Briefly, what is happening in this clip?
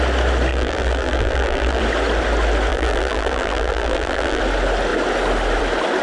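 Shallow river running over a stony bed: a steady, even rush of water.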